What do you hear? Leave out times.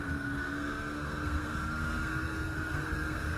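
KTM RC 390's single-cylinder engine running at highway cruising speed, heard from on the bike.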